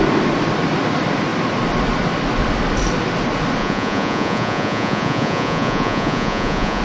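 Steady machinery noise of a car assembly plant: an even, loud rumble and hiss with a faint steady hum, and a brief high hiss about two and a half seconds in.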